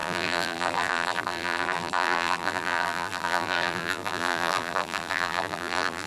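Aluminium foil crinkling and crackling as a foil packet is folded and crimped shut by hand, in irregular crackles with a louder crunch about two seconds in.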